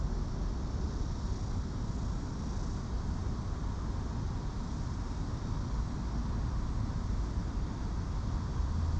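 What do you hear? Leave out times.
Steady rumble of city traffic across the river.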